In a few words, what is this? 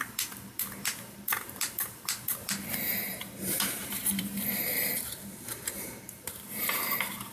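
battery holder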